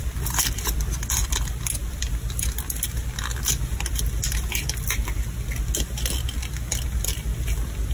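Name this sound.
paper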